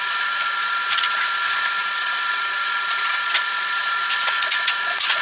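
Scattered light clicks and knocks of hand work in a workshop, getting busier near the end, with one sharp knock about five seconds in, over a faint steady high-pitched whine.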